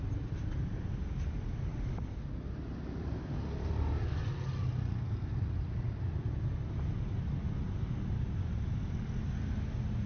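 Road traffic on a city street: cars and motorcycles driving past with a steady low rumble, swelling briefly about four seconds in as a vehicle goes by close.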